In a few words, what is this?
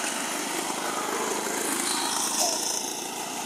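engine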